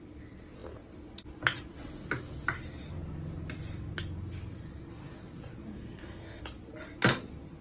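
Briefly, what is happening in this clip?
A metal fork clinking and scraping on a plate of noodles.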